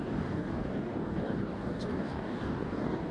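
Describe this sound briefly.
Steady rush of airflow buffeting the onboard camera's microphone as a Bixler 1.1 foam RC plane flies at altitude.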